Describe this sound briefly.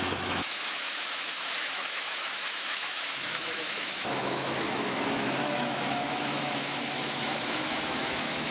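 Loud, steady rushing noise, like rain or wind on the microphone, changing abruptly at each cut between outdoor clips.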